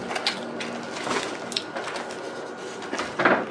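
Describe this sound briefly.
Scattered light clinks and taps of dishes and utensils, about half a dozen, with quiet gaps between.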